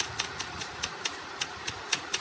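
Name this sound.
brush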